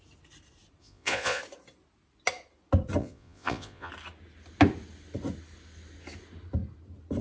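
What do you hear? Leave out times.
A window being opened.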